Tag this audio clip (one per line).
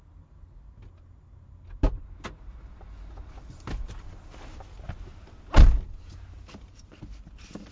car-interior
getting-in-car
belt
door-slam
seat
car-door